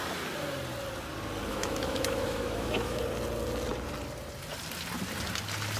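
A Jeep four-wheel drive's engine running at low revs as it crawls along a muddy dirt track, a steady note with a few faint clicks over it.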